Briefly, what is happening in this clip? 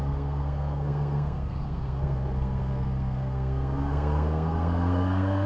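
Benelli 302S motorcycle's parallel-twin engine pulling through the gears.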